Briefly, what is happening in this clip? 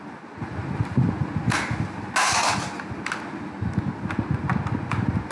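A series of sharp clicks and knocks.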